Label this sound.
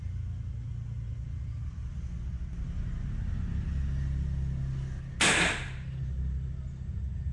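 spirit cannon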